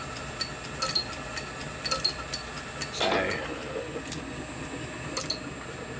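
Small vintage metal lathe running while turning a bronze bearing bar, with a steady high whine and light ticking that repeats about every half second. A brief squeal about halfway through.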